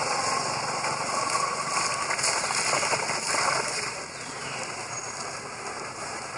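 Water splashing as long-tailed macaques play in a shallow pond. The splashing is loudest about two and a half to three and a half seconds in, as one monkey leaps into the water.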